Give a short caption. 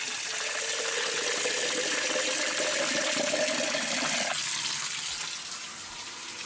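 Water from a kitchen tap running into a glass coffee-maker carafe, the pitch of the filling water rising as the carafe fills.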